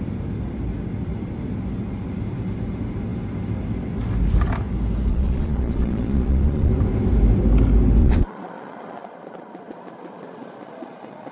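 Cabin noise inside a Boeing 737-800 rolling out on the runway after landing: a steady, deep rumble that grows louder about four seconds in. About eight seconds in it cuts off suddenly to a thinner, quieter noise.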